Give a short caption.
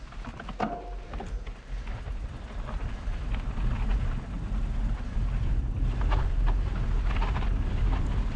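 A mountain bike descending a rough dirt-and-gravel track: wind rumbling on the microphone and tyres crunching over stones, with rattles and knocks from the bike over bumps.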